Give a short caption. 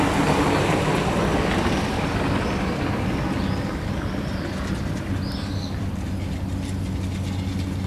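A steady low engine drone.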